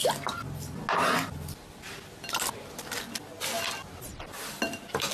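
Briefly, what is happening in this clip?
Steel cleaver chopping and shredding vegetables and chillies on a wooden cutting board, in fast runs of sharp knocks with blade scrapes between.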